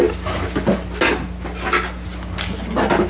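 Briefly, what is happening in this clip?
A stack of Pokémon trading cards handled in the hands, giving a few faint, irregular soft clicks and rustles over a low steady hum.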